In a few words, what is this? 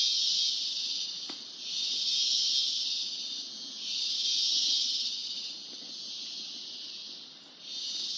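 cicada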